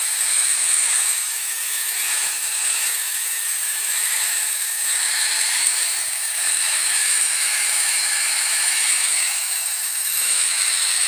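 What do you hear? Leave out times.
Electric shearing clippers running steadily as they cut through a llama's fleece.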